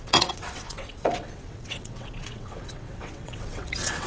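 Eating gukbap: chewing, with a metal spoon clicking sharply against a stone bowl twice in the first second and a half, and a softer scrape near the end.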